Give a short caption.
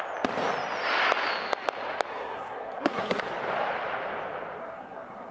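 Aerial fireworks: many sharp reports of shell bursts over steady hissing and crackle.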